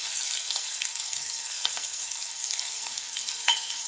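Chopped onion and green chilli frying in hot mustard oil in a kadai: a steady sizzle with small crackles, and one short clink near the end.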